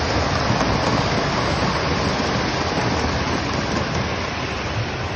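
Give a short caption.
Three-rail O-gauge model trains running on the layout's track, a steady rolling rumble and whir of wheels and motors.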